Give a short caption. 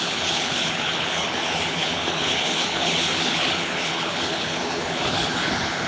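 Beech B100 King Air's twin Garrett TPE331 turboprop engines running steadily on the ground, a high whine over a lower propeller hum.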